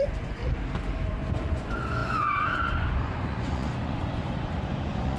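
Distant street traffic, a steady low rumble of passing cars with a brief high squeal about two and a half seconds in. A child's high-pitched voice calls out briefly at the start.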